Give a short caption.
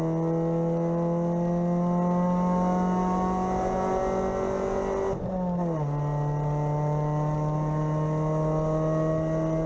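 Acura Integra race car's engine heard from inside the cabin under full acceleration.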